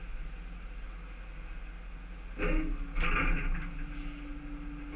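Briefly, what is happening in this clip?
Tow truck engine running steadily as the truck manoeuvres, with a few short high squeals and scattered knocks and clanks.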